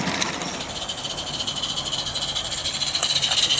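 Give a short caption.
Small live-steam garden-railway locomotives passing close by, their steam exhaust hissing.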